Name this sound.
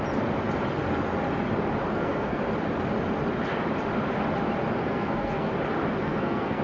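jet airliner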